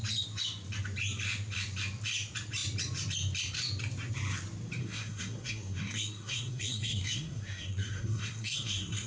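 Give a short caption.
Birds chirping: a few short, thin rising whistled calls.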